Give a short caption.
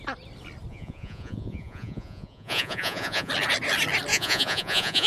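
Ducks quacking in fast runs of repeated calls, in three bouts.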